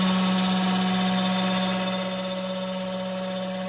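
Taig micro lathe headstock and its motor running at a steady speed, turning a center drill that is being fed into the hardened steel arbor: an even motor hum with higher steady tones above it, easing slightly in level.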